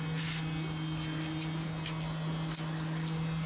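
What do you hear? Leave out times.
A steady low hum.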